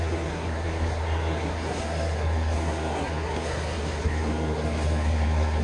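Steady rushing of a river's current.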